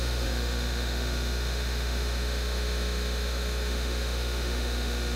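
Steady low electrical mains hum with a faint hiss, unchanging throughout.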